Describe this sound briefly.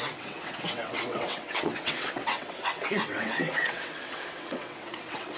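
A dog and a puppy play-fighting: panting and scuffling, with many small clicks and scrapes throughout.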